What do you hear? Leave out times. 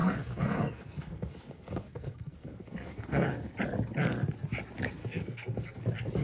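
Six-and-a-half-week-old Portidoodle puppies (Portuguese Water Dog × Poodle) playing rough together, making short, irregular puppy growls and squeaky vocalisations amid scuffling.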